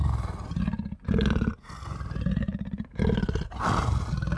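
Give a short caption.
A rhinoceros calling.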